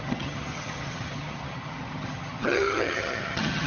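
A man's short shout about two and a half seconds in, then a sharp thud as a body falls backwards onto a padded mat.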